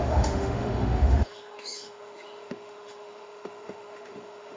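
Hands kneading corn masa dough in a stainless-steel bowl: faint soft squishes and scattered small clicks, with a brief high squeak about two seconds in. A steady background hum cuts out suddenly about one and a half seconds in.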